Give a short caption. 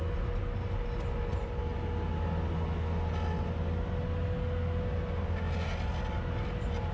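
Bobcat S250 skid-steer loader's diesel engine running steadily under load while pushing snow, heard inside the cab as a loud low drone with a steady whine above it and a few brief clunks.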